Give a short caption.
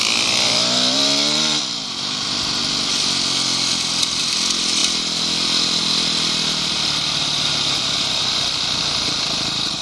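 Off-road motorcycle engine under way.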